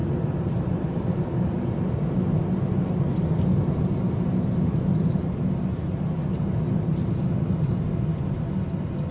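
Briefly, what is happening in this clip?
Steady low drone of a car heard from inside the cabin while driving on a paved road, engine and tyre noise together, with a few faint clicks now and then.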